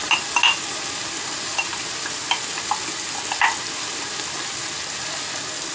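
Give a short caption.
Mushroom sauté sizzling steadily in a pan while grated tomato and spices are stirred in with a wooden spoon, with scattered sharp clicks and knocks of utensils against the pan.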